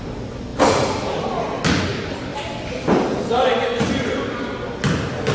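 Basketball bounced on a hardwood gym floor, six sharp thuds roughly a second apart, as a player dribbles at the line before a free throw. Voices carry in the hall between the bounces.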